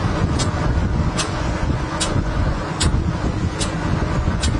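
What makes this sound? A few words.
helicopter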